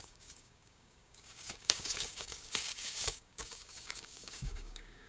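Card and paper record sleeves being handled: rustling and sliding with scattered light clicks, and a dull bump near the end.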